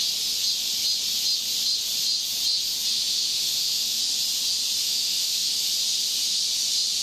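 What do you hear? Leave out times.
Insects chirping in a steady high-pitched chorus with a fast pulsing rhythm.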